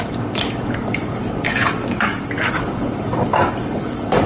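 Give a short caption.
Eggs being cracked by hand into a steel pot of boiling tomato broth: sharp taps and shell cracks.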